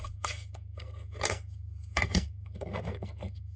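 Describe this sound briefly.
Irregular sharp clicks and knocks of hard craft supplies being handled and set down on a desk while they are put away, over a steady low hum.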